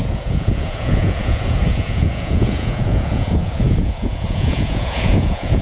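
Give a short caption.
Airbus A321 airliner's jet engines running at taxi power: a steady whine over a low, unevenly pulsing rumble.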